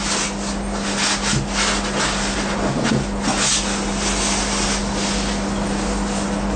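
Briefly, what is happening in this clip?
Rustling and light knocks of packaging and parts being handled.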